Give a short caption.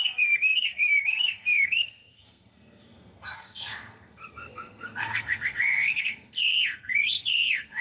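Chinese hwamei singing loudly: long, varied phrases of rich whistles and fast repeated notes, broken by a few short pauses.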